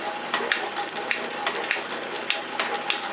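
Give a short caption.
Metal shaper running, its ram stroking back and forth on a fine finishing pass across a hard, high-silicon cylinder casting.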